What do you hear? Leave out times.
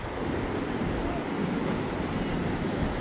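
Sea surf breaking and washing up the beach in a steady rush, with wind buffeting the microphone.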